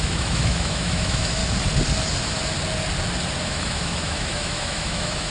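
Steady rush of water from a small artificial rock waterfall spilling into a pond, over a low rumble.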